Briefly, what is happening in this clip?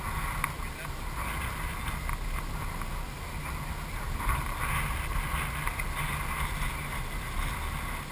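Wind rumbling on the microphone outdoors, rising and falling, with faint distant voices now and then.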